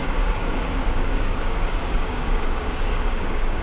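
Heavy truck's diesel engine running, a steady low rumble with no sharp changes.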